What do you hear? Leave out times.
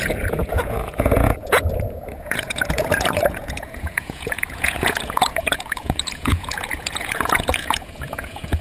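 Muffled underwater water noise heard through an action camera's waterproof housing, with irregular low swishes from a swimmer's kicking.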